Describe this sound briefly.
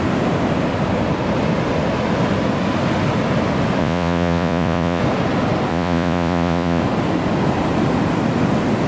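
Whitewater of Fourth Chilnualna Falls rushing over granite at the brink of the fall, a loud, steady rush of water heard close up.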